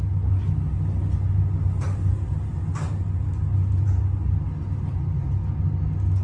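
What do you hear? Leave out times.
Modernized Otis elevator car descending, with the steady low rumble of the ride heard inside the cab.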